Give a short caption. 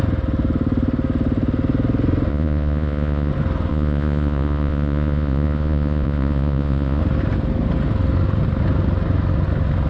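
Enduro motorcycle engine running steadily while riding off-road, with no big revs or stops.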